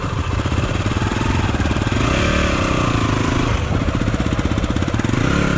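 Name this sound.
motorcycle engine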